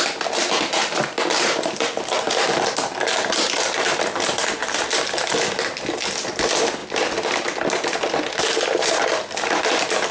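Stiff clear plastic packaging of an action-figure box crackling and clicking as hands pry it open and work the cardboard backing free: a long run of rapid, irregular clicks and crinkles.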